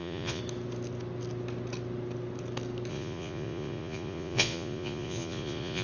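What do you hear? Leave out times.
Small sharp snaps and clicks of plastic support material being broken off a 3D-printed spiral track by hand, with three louder snaps spread through, over a steady low hum.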